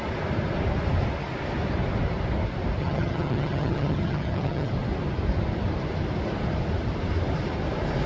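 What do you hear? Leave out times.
Rough sea surf breaking over offshore rocks: a loud, steady rush of crashing waves, with wind buffeting the microphone in a low rumble.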